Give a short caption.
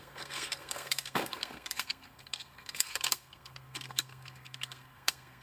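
Irregular light metal clicks and clinks as the thin rods of a folding metal tripod are handled and fitted together.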